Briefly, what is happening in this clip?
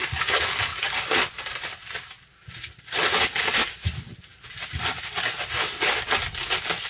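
A plastic poly mailer being torn open.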